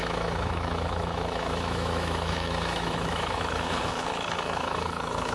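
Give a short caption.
Helicopter flying low and close, a loud steady rotor beat with a hum of steady engine tones.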